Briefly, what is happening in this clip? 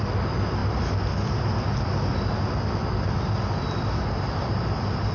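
Steady high-pitched insect chorus, an unbroken drone.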